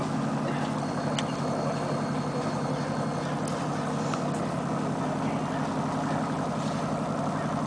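A boat engine idling steadily with an even low hum and a few faint ticks.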